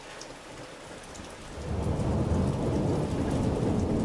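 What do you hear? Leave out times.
Thunder.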